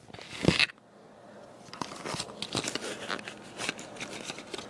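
Hands handling small plastic case accessories and their packaging: a few knocks in the first second, then a run of light clicks and crinkling.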